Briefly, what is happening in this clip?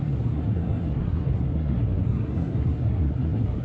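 Airliner cabin noise: a steady low drone of the jet engines and rushing air.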